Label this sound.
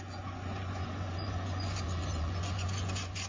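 bulldozer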